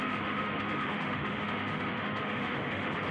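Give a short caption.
Heavy tractor engine running steadily with a TOZAMET FG-650B soil stabilizer working behind it: a loud, constant engine note with a strong low hum and no change in speed.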